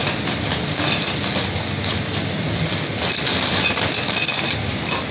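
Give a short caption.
Clear plastic packaging crinkling and rustling as hands handle and open it, with irregular light clicks and taps of small plastic parts.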